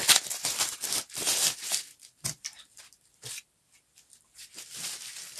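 Plastic shrink-wrap crinkling and tearing as it is pulled off a set of books. The crackling comes in bursts through the first two seconds and again near the end, with a near-silent gap in between and two soft thumps.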